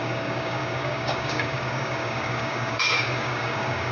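A metal hand tool is set down on the workbench: two faint ticks a little over a second in, then one sharp clink about three seconds in. A steady fan hum runs underneath.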